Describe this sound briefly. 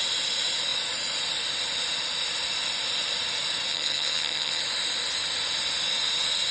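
Gas torch flame hissing steadily as it heats a copper line-set joint at a condenser's brass service valve.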